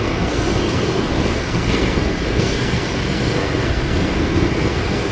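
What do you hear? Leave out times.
Amtrak Silver Meteor passenger car rolling along the track, heard from inside the coach as a steady low rumble.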